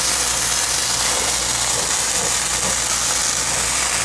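A fig half and its sugar sizzling in a hot nonstick pan as the sugar caramelizes: a steady, soft hiss.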